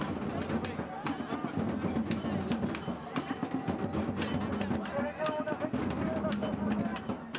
Soundscapes > Urban
Manifestation in Brussels / Siamo tutti antifascisti
13 th of February 2025, Brussels : national manifestation / demonstration for public services and purchasing power 13 février 2025, Bruxelles : manifestation / grève nationale pour les services publics et le pouvoir d'achat Recorded with Microphone = Sanken CMS-50 (MS) decoded in STEREO Recorder = Sound Devices MixPre 3 I REF = 25_02_13_13_04
streets, voices, demonstration